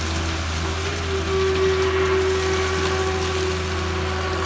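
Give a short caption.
Hydraulic excavator's diesel engine running steadily under load while it digs and swings coal.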